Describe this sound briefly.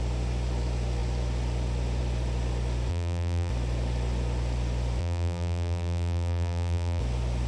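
Large spinning cutter head of a CNC machine running over a mirror blank: a steady, loud low hum that does not change.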